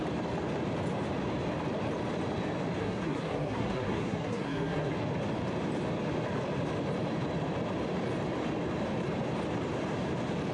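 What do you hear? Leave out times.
Norfolk Southern freight train's covered hopper cars rolling past close by: a steady rumble and rattle of wheels with clickety-clack over the rail joints.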